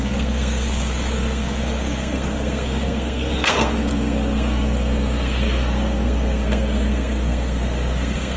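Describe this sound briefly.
Excavator diesel engine running steadily under load, with about five sharp knocks spread through, from the bucket and arm working.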